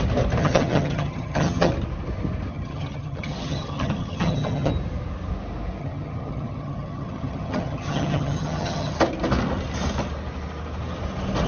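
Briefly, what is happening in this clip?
Front-loading garbage truck with a Curotto-Can automated arm: diesel engine running with repeated metallic clanks and bangs as carts are grabbed, shaken out and set back.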